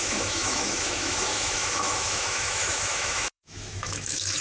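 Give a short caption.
Thick tamarind-and-jaggery chutney bubbling in a kadai over a high gas flame: a steady, soft sizzle.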